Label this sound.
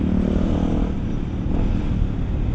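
motorcycle engine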